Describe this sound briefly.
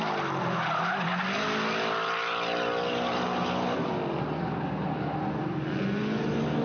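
Drift car's engine revving hard, its pitch swinging up and down as the throttle is worked through a slide, with tyres squealing and skidding.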